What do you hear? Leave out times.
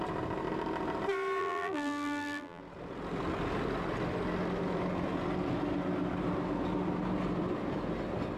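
Class 108 diesel multiple unit approaching and passing, its underfloor diesel engines growing louder as it nears.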